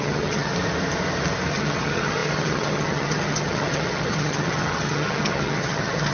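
Polenta rounds sizzling on a hot stovetop griddle: a steady hiss with scattered small crackles, over a low steady hum.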